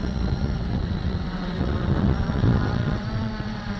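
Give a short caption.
The Q450 quadcopter's brushless motors and propellers whine steadily as heard from its onboard camera, the pitch wavering up and down with throttle.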